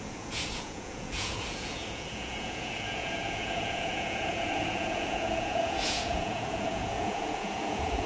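MTR East Rail Line R-Train electric train pulling away from the platform after its doors close. Short hisses of air come about half a second in, again shortly after and once more near the middle. A motor whine builds and gets louder as the train gathers speed, with heavier rumbling near the end.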